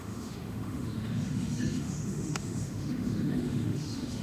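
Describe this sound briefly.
Small birds chirping repeatedly.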